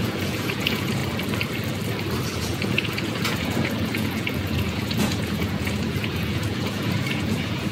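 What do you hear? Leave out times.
Pot of sweet potato chunks at a boil: faint bubbling with scattered small pops and ticks.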